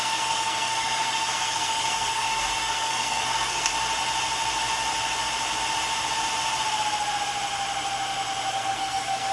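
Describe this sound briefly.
Twin cooling fans of an MSI GTX 670 Power Edition graphics card (Twin Frozr cooler) whirring with a steady whine as their speed is set in steps.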